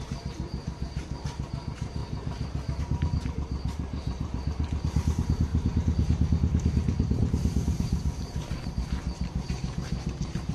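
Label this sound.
motorcycle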